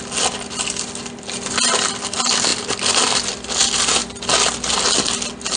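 Tissue paper being crinkled and crumpled in the hands while it is unwrapped, an irregular run of crackling rustles, done on purpose to make a crinkling sound.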